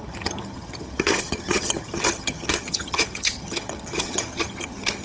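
A person chewing a mouthful of food close to a microphone, with irregular soft mouth clicks and smacks.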